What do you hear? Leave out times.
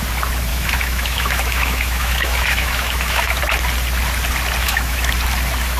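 Sea waves washing on a rocky coast: a steady low rumble under a fizzing hiss of water full of small ticks, swelling a little now and then.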